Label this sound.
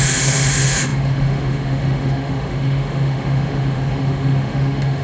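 vape atomizer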